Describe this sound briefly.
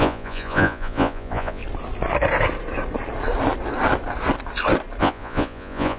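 Close-miked biting and chewing of compacted shaved ice soaked in passion fruit juice: a long, rapid run of crisp crunches, bite after bite.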